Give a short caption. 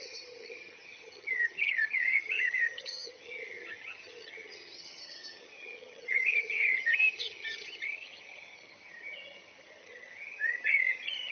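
Birdsong.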